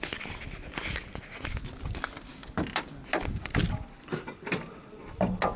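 Footsteps and handling noise from a phone camera being carried, with scattered clicks and knocks that grow busier about halfway through and are loudest in a quick cluster near the end.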